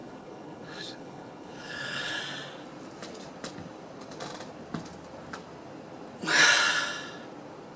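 A man's breathing in a pause of speech: a soft breath about two seconds in and a louder one starting suddenly near seven seconds, with a few faint clicks between.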